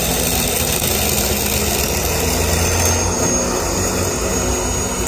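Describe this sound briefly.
Corded electric lawnmower running steadily while cutting tall, overgrown grass: a steady motor hum with a faint high whine above it.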